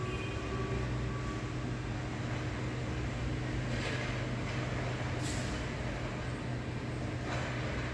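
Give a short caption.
Steady low hum of a docked cruise ship's machinery, a constant drone with two held tones, with a few brief noises scattered through it.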